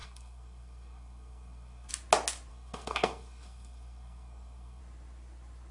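A steady low electrical hum, with two short clusters of sharp clicks and taps a little after two and three seconds in, from makeup tools being handled.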